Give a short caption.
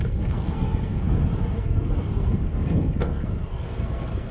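Wind buffeting the bike-mounted camera's microphone, mixed with the rumble and rattle of a mountain bike's tyres and frame rolling down a dirt trail.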